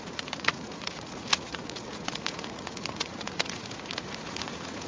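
A pyre fire burning, with a steady rushing noise and frequent irregular sharp crackles and pops.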